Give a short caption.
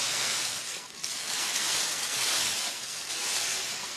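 Foil emergency space blanket crinkling and rustling as it is pulled back and handled over the patient. The rustle is loud and uneven.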